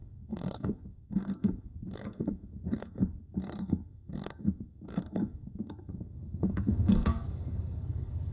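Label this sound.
ratchet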